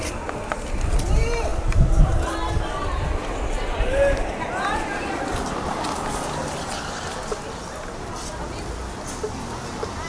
Cachoeira, BA, Brasil - Caminhada pela Antonio Carlos Magalhães
Caminhada a partir da Rua da Feira, até o Cahl. Trabalho realizado para a Disciplina de sonorização I, Marina Mapurunga, UFRB.
Anna Paiva
Bahia, Brazil, 28 March